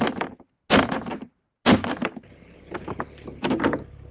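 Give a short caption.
A few hard knocks of a plastic belly pan striking concrete, each cut off short.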